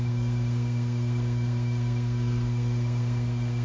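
Steady electrical hum: a strong low hum with several fixed higher tones over it, unchanging throughout, with no clack of the gun's bolt or any other action sound.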